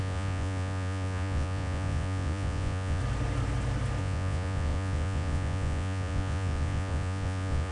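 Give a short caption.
Steady low background hum with an even hiss and a few faint steady tones above it, unchanging throughout.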